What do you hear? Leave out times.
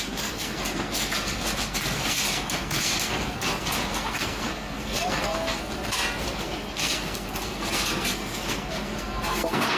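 People's voices talking against busy outdoor background noise.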